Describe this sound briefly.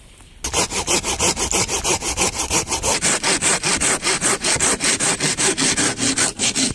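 Hand saw cutting through a wooden branch in quick, even strokes.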